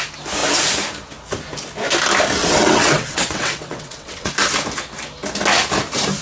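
Packing tape on a cardboard box being slit with a blade and torn, in rasping stretches about a second long, then cardboard flaps rustling and knocking as they are pulled open.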